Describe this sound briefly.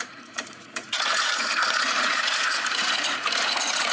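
Royal Sovereign Quick Sort CO-1000N automatic coin sorter running.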